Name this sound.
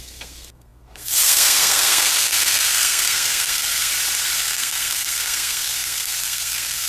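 sizzling water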